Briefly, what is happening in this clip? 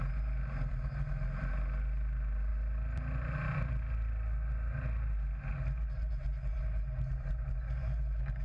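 Sand rail dune buggy's engine running steadily while it drives, with a strong deep rumble.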